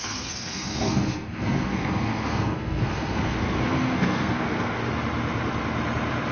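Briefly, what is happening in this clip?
Heil front-loader garbage truck's diesel engine running as it pulls up.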